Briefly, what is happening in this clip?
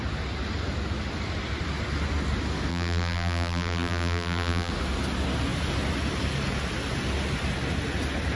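Steady street traffic on a wet, slushy road: tyres hissing through slush as vehicles pass, over a low, even engine rumble.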